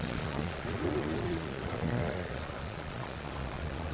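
Wind buffeting the microphone over the wash of beach surf, a steady loud rumble. A couple of short wavering tones come through about a second and two seconds in.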